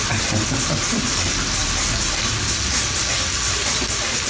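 Marinated pork sizzling in a frying pan on a gas stove: a steady hiss of frying.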